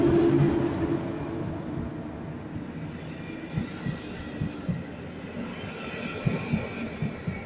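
PKP Intercity passenger carriages rolling past along a platform, their wheels clicking over rail joints in irregular pairs. The locomotive's steady hum fades out in the first second, and a faint high wheel squeal comes in near the end.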